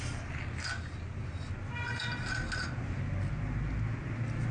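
Light metallic clinks and clatter of small steel parts and tools being handled at a small engine's open cylinder head, with a quick cluster about two seconds in, over a steady low hum.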